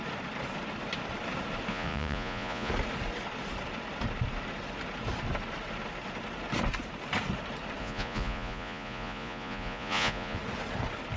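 Rain falling steadily on the car, heard from inside the cabin, with a few knocks and bumps as someone climbs between the seats; the loudest knocks come about six and a half seconds in and about ten seconds in.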